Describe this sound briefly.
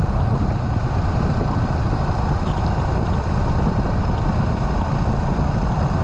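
Suzuki S40's single-cylinder engine running steadily at road speed, mixed with wind rush on the microphone.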